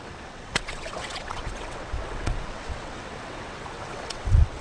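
Shallow creek water running steadily, with a few sharp clicks in the first second and a half and a loud low thump near the end.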